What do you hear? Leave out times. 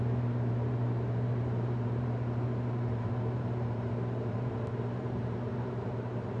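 A steady low machine hum, like a running motor or fan.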